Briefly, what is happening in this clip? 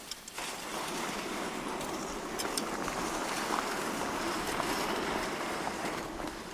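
Ice-fishing sled being towed across a frozen lake: a soft hiss over snow with crunching footsteps.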